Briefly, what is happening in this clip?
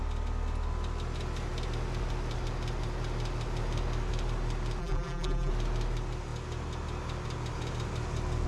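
Outdoor unit of a new 2021 Carrier Comfort Series heat pump running in heat mode: compressor and condenser fan making a steady drone over a low hum.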